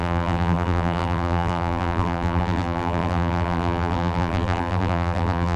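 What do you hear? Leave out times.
Steady low rumble of a streetcar rolling along its rails, with faint clip-clop of horses' hooves and a couple of brief high chirps.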